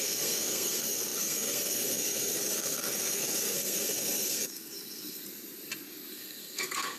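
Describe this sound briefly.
A few sharp clicks and taps as a single-burner camp stove is handled.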